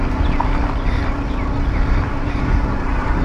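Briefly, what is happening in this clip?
Riding noise on a Super 73 R2 electric bike: an even rush of wind and tyre noise with a steady low hum running under it.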